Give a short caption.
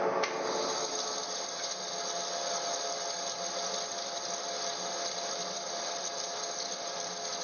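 TOS SN63B engine lathe turning steel under a heavy roughing cut, 4 mm deep at a high feed of 0.4 mm per revolution. The spindle drive and the carbide tool cutting give a steady, even machining noise with a couple of steady whining tones.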